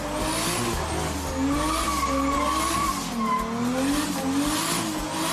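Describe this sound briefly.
Isuzu pickup's engine revving hard during a burnout.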